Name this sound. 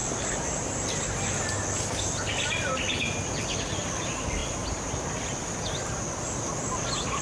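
birds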